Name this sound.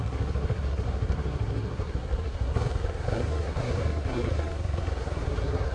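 motorcycle engine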